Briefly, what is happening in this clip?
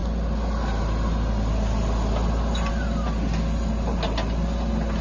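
Heavy diesel engine running steadily, a low drone with a few scattered clicks and knocks over it.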